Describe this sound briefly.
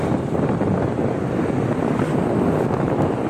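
Wind rushing over the microphone of a phone on a moving motor scooter, a steady loud noise mixed with the scooter's road noise.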